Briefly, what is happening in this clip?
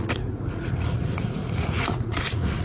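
Pokémon trading cards being slid and flicked from one hand to the other, a run of light clicks and card-on-card swishes.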